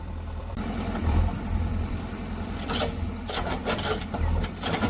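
An engine running steadily at a low pitch, with a few knocks and clatters about halfway through.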